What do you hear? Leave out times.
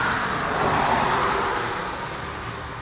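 Road traffic noise: a vehicle passing.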